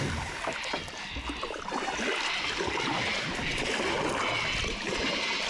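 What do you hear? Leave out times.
Kayak on a river: paddle strokes and water splashing around the hull, irregular and ongoing.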